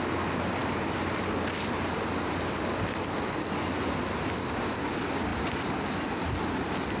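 Insects trilling steadily in a high, slightly wavering tone, with a few faint ticks and one sharp click near the end.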